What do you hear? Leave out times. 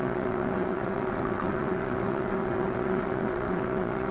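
Steady background hum and hiss of a recording setup.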